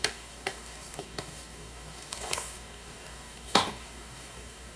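Light rustling and a few soft, scattered clicks as potting substrate, a topsoil and peat moss mix, is handled and added to a tarantula enclosure. One sharp knock comes about three and a half seconds in.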